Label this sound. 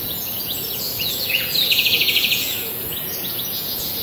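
nature ambience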